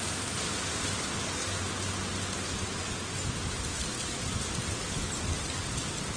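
Steady, even outdoor hiss with scattered faint ticks, sounding like light rain pattering in the woods.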